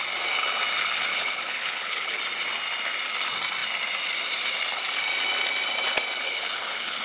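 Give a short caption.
Battery-powered Fisher-Price Take-n-Play Diesel toy locomotive running on plastic track: a steady whine from its small motor and gears.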